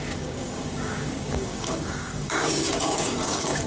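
A metal ladle stirs boiling water and vegetables in an aluminium kadai on a gas stove: a low simmer, then from about two and a half seconds in a loud swishing, scraping stir lasting about a second and a half. This is the seasoned water for upma being stirred before the rava goes in.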